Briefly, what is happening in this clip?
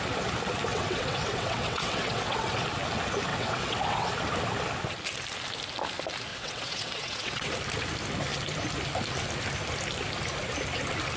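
Steady trickle and flow of a small shallow stream.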